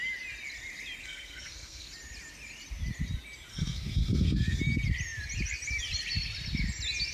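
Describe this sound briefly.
Dawn chorus: many songbirds singing and trilling together, overlapping calls throughout.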